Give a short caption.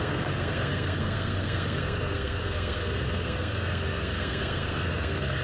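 Outboard motors driving a small fishing boat under way, with wind and water rushing along the hull.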